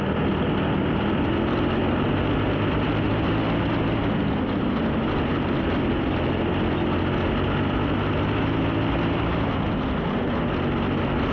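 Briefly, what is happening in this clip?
Junior sprint car's engine at racing speed, heard onboard.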